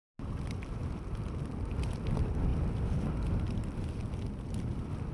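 Blizzard wind blowing hard across the microphone, a steady rushing noise with a low rumble, starting a moment in, as a column of snowplough trucks drives through the blowing snow.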